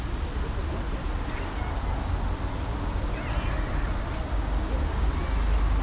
People with children enjoying a sunny Sunday in a park in the city. Noise of a water game, some traffic, 2:30 PM chimes of the town hall clock. Sony PCM-A10 recorder with Soundman OKM II Klassik microphone and furry windjammer.